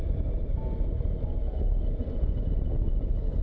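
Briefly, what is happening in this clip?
Steady wind rush and engine noise from a Honda NC750X motorcycle under way, heard from the rider's camera.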